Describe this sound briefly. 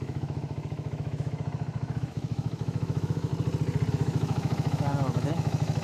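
Suzuki Raider 150's single-cylinder four-stroke engine idling with a steady, even beat, on a bike that has an idling problem.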